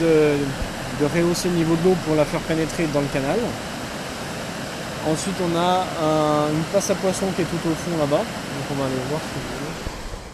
GME / Chermenil - Cornimont, France
Grand-Meix Electricité fait l'acquisition de la centrale de Cherménil en 1995.
19 October 2012, 09:30